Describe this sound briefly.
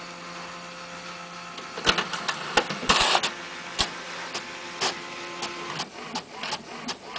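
Desktop printer printing a page.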